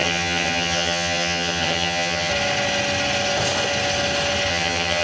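Electric pipe threading machine running steadily, its motor and gear drive turning a pipe through the die head as a thread is cut, with a steady whine over the even mechanical noise.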